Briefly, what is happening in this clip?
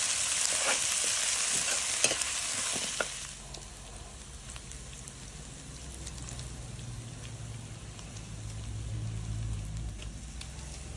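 Food frying in hot oil in a wok over a wood fire.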